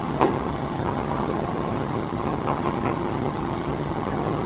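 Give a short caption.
Steady machinery drone of a working iron foundry hall.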